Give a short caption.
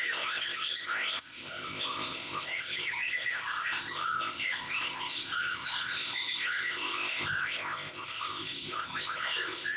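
Several parrots calling at once: a continuous jumble of shrill squawks and chirps.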